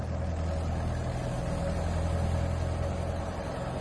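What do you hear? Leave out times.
Wheat thresher running steadily in the field: a loud, low mechanical drone with a faint steady whine above it.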